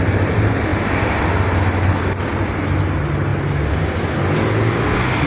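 Honda GX25 small four-stroke OHV engine on a Husqvarna T300RH Compact Pro cultivator, running steadily.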